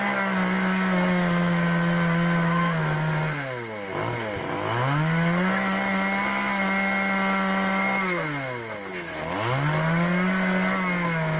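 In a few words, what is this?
chainsaw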